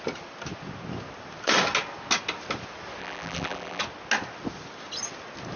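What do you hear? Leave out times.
Irregular wooden knocks and clatter of hand tools and clamps being handled on a timber shed-base framework.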